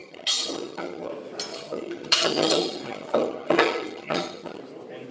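Sparring swords striking against each other and against shields: a flurry of about eight sharp clacks with short ringing tails, the loudest in the middle, stopping about four seconds in.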